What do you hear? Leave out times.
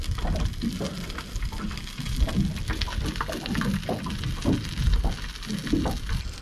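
Water lapping and slapping against the hull of a small aluminium boat at anchor, an irregular run of soft knocks with a few sharper clicks.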